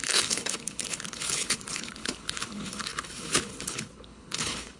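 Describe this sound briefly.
Clear plastic packaging crinkling and tearing as hands pull it open.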